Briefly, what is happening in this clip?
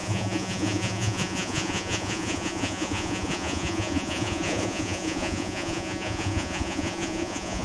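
Shinrai backhoe loader's engine running steadily under load while its hydraulics hold the machine up off its wheels, with a fast even pulsing throughout.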